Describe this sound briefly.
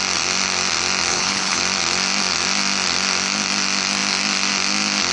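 De-stroked Cox .047 hybrid two-stroke glow engine with a Testors crankshaft, running steadily at high speed with an even, high-pitched buzz.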